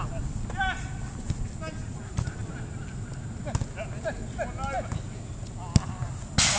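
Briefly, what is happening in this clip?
Small-sided football match on artificial grass.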